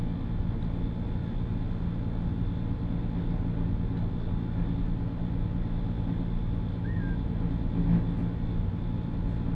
Zhongli Station - On the platform
Noise air conditioning unit, Mobile voice, Sound broadcasting station, By train arrived and the exerciseSony, PCM D50 + Soundman OKM II
Taoyuan County, Taiwan, 16 September 2013